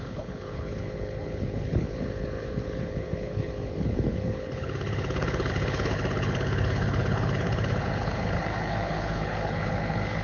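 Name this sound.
motor hum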